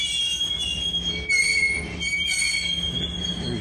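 Freight cars rolling past close by, their steel wheels squealing against the rails in several high, steady tones over the low rumble of the train. The squeal is loudest about one and a half seconds in.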